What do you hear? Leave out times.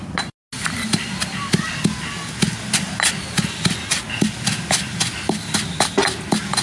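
Stone pestle pounding coarse salt and tiny dried shrimp in a stone mortar.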